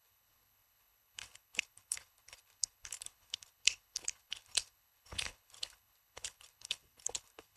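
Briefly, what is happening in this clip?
Newborn puppies wriggling and mouthing each other on a towel: a fast, irregular run of small clicks and rustles.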